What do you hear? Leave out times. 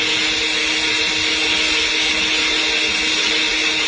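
TIG welding arc burning steadily during a capping pass on pipe: a continuous hiss with a steady hum under it.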